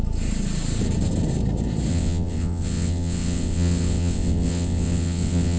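Steady rumbling, wind-like ambient soundscape, an added sound-design track, with a low drone that slowly swells and fades and a constant high hiss.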